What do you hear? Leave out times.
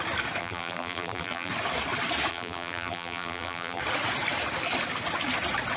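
Small, shallow stream flowing and trickling steadily.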